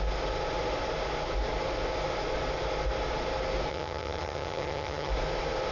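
Desktop FDM 3D printer running a print: a steady fan whir with several faint steady tones over it.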